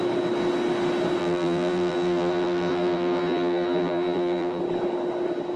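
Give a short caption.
Industrial wide-belt sander running, a steady rushing noise with a low hum and a thin high whine.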